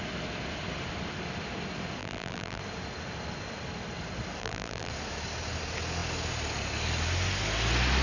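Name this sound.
train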